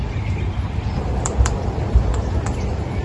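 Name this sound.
parrot pecking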